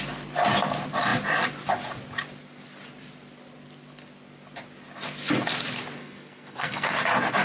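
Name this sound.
knife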